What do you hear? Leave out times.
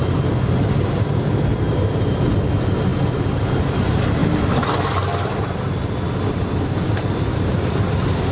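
Class 50 diesel locomotive's English Electric 16CSVT V16 engine running steadily under power, heard from inside the driving cab together with the rumble of wheels on rail and a high whine.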